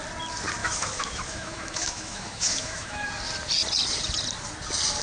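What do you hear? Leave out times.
Scattered short bird calls over a quiet rural background.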